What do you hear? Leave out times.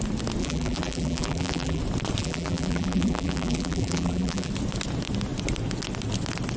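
Wood fire crackling in a fireplace.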